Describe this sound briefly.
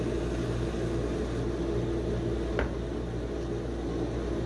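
Steady hum of a rolled-ice-cream machine's refrigerated cold plate running, with its compressor and fan.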